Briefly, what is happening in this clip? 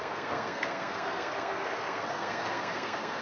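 Steady rain falling on trees and grass, an even hiss with scattered close drops ticking, over a faint distant city hum.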